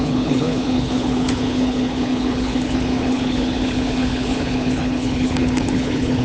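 AH-64 Apache attack helicopter running on the runway: a steady, even hum of its engines and rotors.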